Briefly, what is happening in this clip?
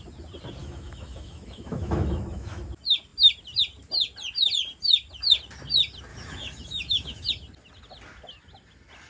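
A flock of young chicks peeping.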